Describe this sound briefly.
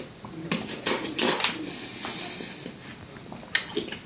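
Soft, wet chewing of a bite of juicy watermelon, in irregular short bursts, with breathing through the nose between them.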